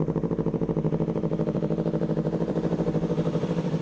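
Yamaha R3's parallel-twin engine idling steadily through an SC Project exhaust, with an even, rapid pulse.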